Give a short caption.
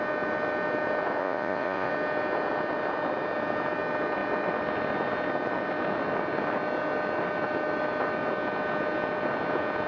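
Skywalker V6 FPV plane's 910kv brushless electric motor and propeller running at steady cruise throttle, a steady whine at constant pitch over rushing air, picked up by the camera on board the plane.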